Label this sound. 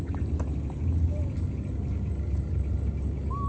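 background rumble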